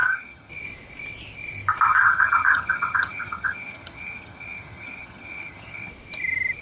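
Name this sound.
insect chirping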